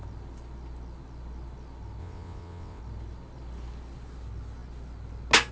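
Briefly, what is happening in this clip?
Snare drum sample triggered from a Maschine Studio pad controller.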